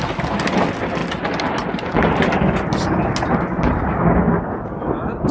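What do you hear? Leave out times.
Thunder from a very close lightning strike rumbling and slowly dying away, with a few sharp cracks along the way and rain.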